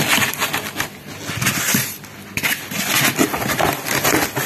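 Foam packing inserts being pushed into place around a plastic-wrapped unit in a cardboard box: irregular rubbing, crinkling and light knocks of foam against cardboard and plastic wrap.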